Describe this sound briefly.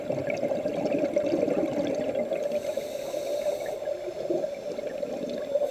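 Scuba regulator breathing heard through an underwater camera housing.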